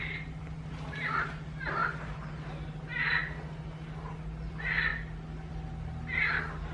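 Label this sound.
animal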